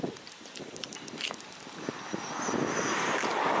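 A vehicle approaching on the road, its road noise growing steadily louder through the second half, after a few light clicks in the first half.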